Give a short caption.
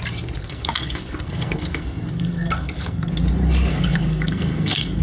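Hands swishing and rinsing leafy greens in a basin of water: irregular splashes and sloshes with short pauses.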